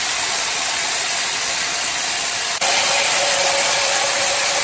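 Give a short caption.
Horizontal band sawmill running, its blade cutting lengthwise through a large squared timber.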